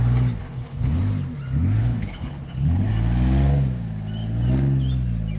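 Jeep Wrangler's engine revving up and down in about five swells of throttle as it crawls over rough off-road ground.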